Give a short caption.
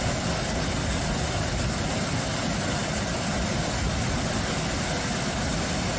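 Small, low waterfall splashing steadily over boulders into a shallow pool: a continuous rush of falling water with a churning low rumble underneath.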